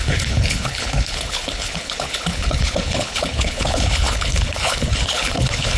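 Water glugging out of a plastic jerrycan as it is poured onto a pile of sand and cement, in a run of irregular gurgling knocks over a low rumble.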